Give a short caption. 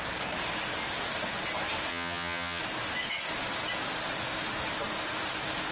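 Kitchen work sounds: a few sharp clinks and knocks of dishes and utensils at the sink and on a wooden cutting board, over a steady hiss.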